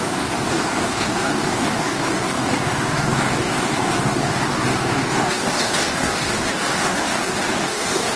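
Farm irrigation pump running steadily, with water gushing from its outlet pipe.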